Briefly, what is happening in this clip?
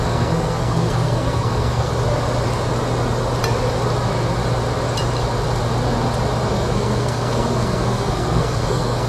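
Beef sizzling on a tabletop Korean barbecue grill over a steady low hum of the grill's extraction ventilation, with a few light clinks of cutlery.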